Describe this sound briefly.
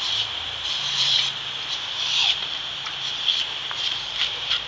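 Thin jet of water hissing steadily from a ground-level nozzle. Louder splashing swells and spatters come several times as a dog bites and paws at the spray.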